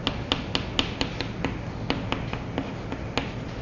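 Chalk on a chalkboard, writing in capital letters: a faint run of sharp taps and short scrapes, about four a second at first, then a few more spaced out.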